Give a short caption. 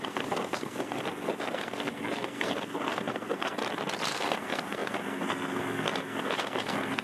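Kawasaki Vulcan 800's V-twin running steadily through Vance & Hines Straight Shots pipes with the baffle plugs removed, a loud open-exhaust note, with wind rushing over the microphone.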